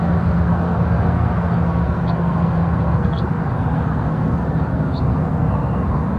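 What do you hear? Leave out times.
Distant road traffic: a steady low rumble with a vehicle engine's hum that slowly shifts in pitch.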